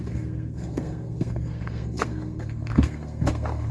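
Footsteps of a person walking on an earth path covered with fallen leaves, roughly two steps a second.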